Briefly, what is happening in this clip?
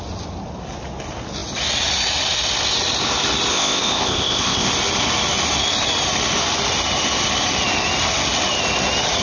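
Ryobi 10-inch battery-powered chainsaw running and cutting through logs, its motor whine wavering as the chain bites into the wood.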